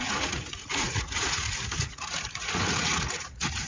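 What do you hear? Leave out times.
Plastic bags and wrapping rustling and crinkling in irregular bursts as a gloved hand gathers vegetables into a plastic carrier bag.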